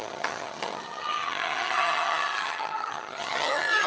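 Indistinct voices talking in the background, with two short knocks in the first second and people calling out near the end.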